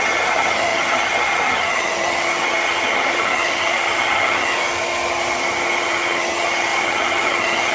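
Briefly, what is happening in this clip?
Handheld hair dryer switched on and running steadily, its motor hum constant under the rush of air as it blows wet acrylic paint across the board in a Dutch pour.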